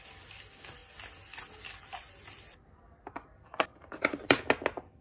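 Small skincare bottles and tubes knocked and set down on a hard countertop: a cluster of sharp clicks and taps between about three and five seconds in. Before that there is a soft hiss with light handling rustle that stops suddenly.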